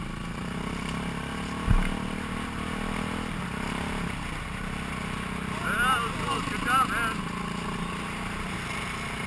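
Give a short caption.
2006 Kawasaki KX450F's single-cylinder four-stroke engine running at low, steady revs as the bike rolls along, heard from a helmet-mounted camera.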